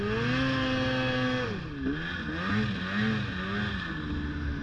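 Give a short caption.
Snowmobile engine revving up and down over and over as the throttle is opened and eased, heard from the rider's seat while riding.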